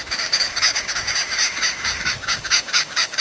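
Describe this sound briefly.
Rapid, rhythmic high-pitched animal calling.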